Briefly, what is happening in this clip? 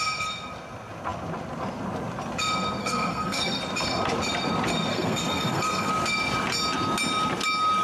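Narrow-gauge steam locomotive on the move.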